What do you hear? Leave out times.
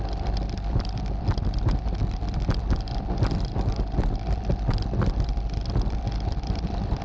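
ATV engine running steadily while riding, a constant engine tone over a heavy low rumble, with frequent short knocks from the ride.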